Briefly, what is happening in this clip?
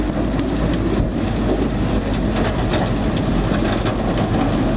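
Sugar beets pouring out of a tipping trailer body onto a pile: a continuous rumbling clatter of many small knocks. A tractor engine runs steadily underneath.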